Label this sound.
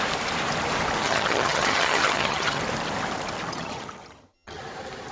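rushing noise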